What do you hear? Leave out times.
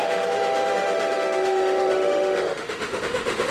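Steam locomotive whistle blowing two long blasts, several notes sounding together as a chord, each blast wavering briefly a couple of times.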